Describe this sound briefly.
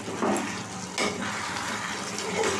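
Chicken curry sizzling in a nonstick pan while a spatula stirs it, with sharp clicks and scrapes of the spatula against the pan.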